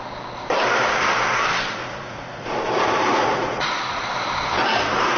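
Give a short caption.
ABM double-needle quilting machine running, its sewing head stitching across a clamped quilt.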